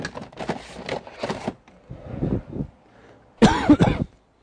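Objects being handled and rummaged through: clattering and rustling, then a loud, squeaky scrape lasting about half a second near the end.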